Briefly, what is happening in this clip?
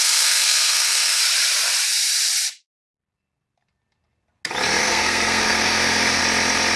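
Compressed air hissing out of a Craftsman 150 PSI six-gallon pancake air compressor's tank.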